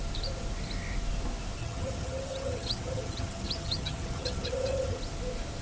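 A dove cooing a low three-note phrase, short-long-short, repeated about every two and a half seconds, with small birds giving short high chirps over it.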